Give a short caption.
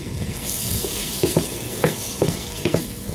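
Chopped brains scraped with a wooden spatula off a wooden cutting board into a frying pan, with a series of scattered knocks and clicks.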